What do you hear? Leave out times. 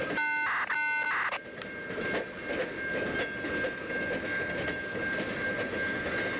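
Freight train of tank cars rolling past, wheels clattering over the rail joints.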